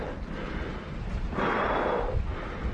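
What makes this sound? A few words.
breathing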